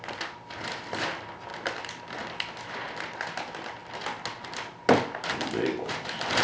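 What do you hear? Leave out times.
Clear plastic bagging film crinkling and rustling as it is folded into pleats and pressed onto tacky tape, with light taps and knocks in between.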